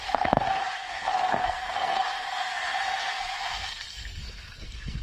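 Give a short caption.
Strong water jet rushing from a homemade ejector nozzle made of sewer pipe and a plastic bottle, fed by an electric pump, and splashing down into dense vegetation.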